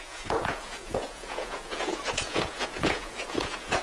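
Footsteps on a hard floor: a run of short, uneven steps.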